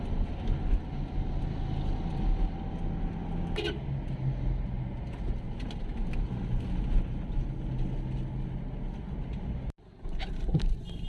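Steady engine and road rumble inside the cabin of a moving Toyota Innova, with a single sharp click about three and a half seconds in. Near the end the sound briefly drops out and changes.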